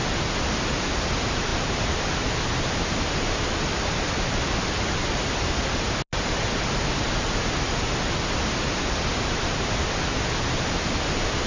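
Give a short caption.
Pink noise test signal.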